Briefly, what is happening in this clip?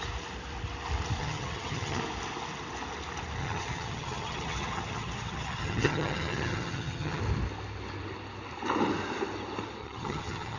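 Steady outdoor rush of wind and water, with a few louder swells.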